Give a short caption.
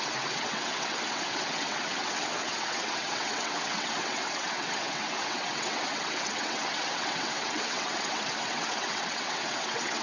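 Shallow, rocky river flowing over stones: a steady rush of running water.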